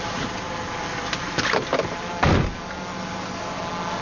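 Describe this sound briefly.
Car noise: a steady engine and road hum and hiss.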